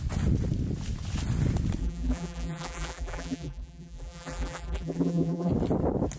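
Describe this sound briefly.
Footsteps of people walking through dry fallen leaves and twigs on a snow-dusted forest floor, an irregular run of crunching steps.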